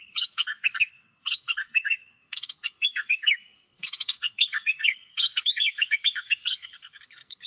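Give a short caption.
Caged decoy bulbul (merbah lekir) singing loud, rapid chattering phrases over and over, with brief pauses between them and thin high whistled notes above.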